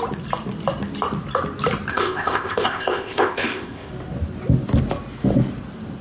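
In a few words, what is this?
pouring liquid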